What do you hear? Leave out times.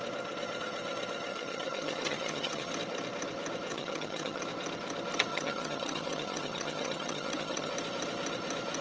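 Janome Skyline S7 computerized sewing machine stitching an automatic buttonhole.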